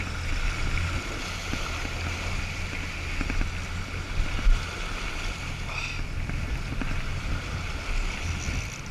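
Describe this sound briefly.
A boat's motor running under way, with the wake churning and splashing behind the stern and wind on the microphone.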